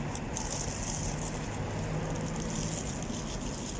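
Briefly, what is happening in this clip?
Steady low rumble of road traffic.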